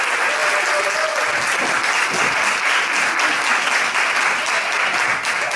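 An audience applauding: many hands clapping together, dense and steady throughout.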